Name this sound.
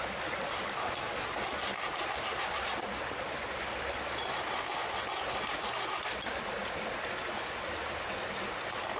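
knife chopping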